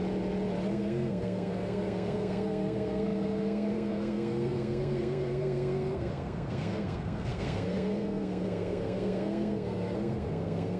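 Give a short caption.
Dirt-track hotmod race car's engine heard from inside the cockpit at racing speed. It holds a steady high note.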